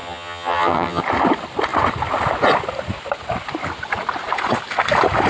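A puppy wading and splashing through shallow lake water, irregular sloshing and splashes that grow louder near the end.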